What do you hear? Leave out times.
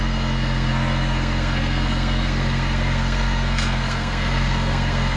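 Kubota compact tractor's diesel engine running at a steady speed while the tractor carries a log in its front-loader grapple.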